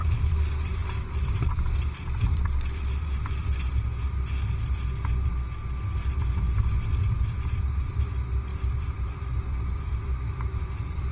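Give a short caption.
Steady low rumble of a car driving on the road: road and wind noise, with faint steady tones above it.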